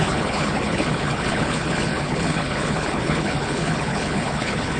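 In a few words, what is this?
tractor engine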